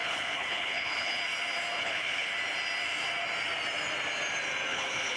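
Diamond DV-20 Katana light aircraft's engine and propeller running as it rolls along the runway: a steady hiss with a thin whine whose pitch begins to fall slowly about three and a half seconds in.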